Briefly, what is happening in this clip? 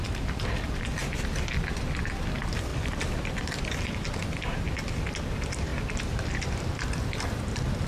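Mixed-breed dog chewing and biting a frozen raw turkey steak: irregular crunches and clicks of teeth working through the frozen meat.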